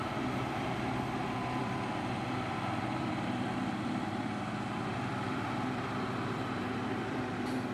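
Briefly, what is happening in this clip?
Motor grader's diesel engine running steadily under load while grading a dirt road.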